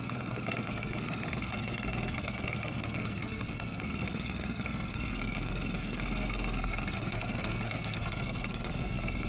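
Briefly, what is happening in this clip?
Small single-cylinder flathead racing kart engines idling steadily, several at once, with no revving.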